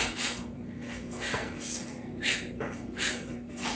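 A kickboxer's short, sharp exhales and breaths, several in quick succession as she throws kicks and punches, over a faint steady hum.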